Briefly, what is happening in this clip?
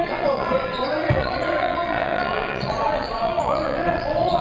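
A basketball bouncing with short thuds on a hardwood gym floor during play, under steady echoing chatter of players and spectators in a large gymnasium.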